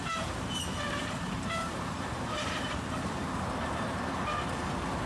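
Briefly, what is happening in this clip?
CO-Z automatic sliding gate opener's electric motor running steadily, driving the chain as the gate slides closed.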